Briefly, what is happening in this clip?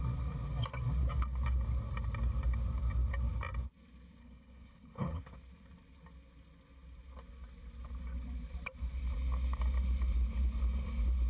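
Wind buffeting and road noise at a camera mounted under a lifted Jeep Cherokee's front suspension while it drives, a heavy low rumble.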